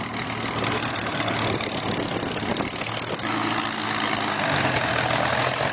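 Supermarine Spitfires' V12 piston engines idling as the fighters taxi past one after another. The lumpy low engine note shifts as one aircraft moves away and the next comes close.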